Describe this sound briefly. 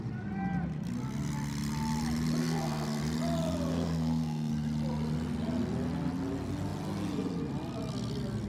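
Demolition derby cars' engines running and revving on a dirt arena, several at once.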